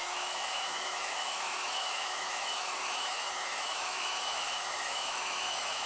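Handheld hair dryer running steadily, blowing across a watercolour painting to dry the wet paint: an even rush of air with a faint steady whine.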